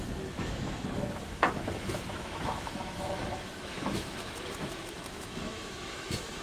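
Steam locomotive running light past and moving away, with its wheels clicking over rail joints and a hiss of steam. A sharp metallic knock comes about one and a half seconds in.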